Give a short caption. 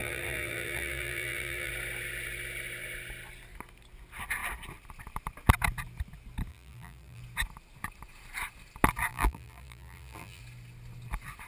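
Water in a floating oyster upweller heard through a GoPro: splashing and knocks as the camera is handled at the surface.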